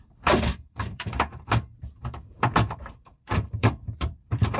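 Wooden cupboard door knocking and its quick-release hinges clicking as the stiff door is worked loose from them: a string of sharp knocks and thunks, the loudest about half a second in.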